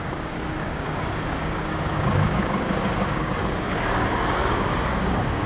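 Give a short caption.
Street traffic: cars and vans driving past.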